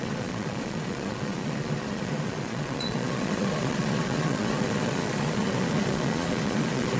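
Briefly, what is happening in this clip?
Silverline Comet island cooker hood's extractor fan running: a steady rush of air with a low hum.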